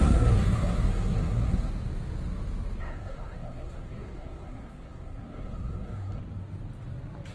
Athens, district near Acropolis - evening walk
(binaural) walking around narrow streets in a district at the foot of Acropolis. Passing by souvenir shops, restaurants and cafes. some empty, some buzzing with conversations. (sony d50 + luhd pm-01 bins)
Athina, Greece